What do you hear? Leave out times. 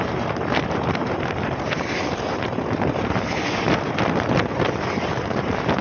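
Wind buffeting the microphone on a moving motorcycle, a steady loud rush with engine and road noise underneath.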